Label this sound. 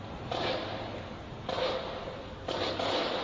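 thud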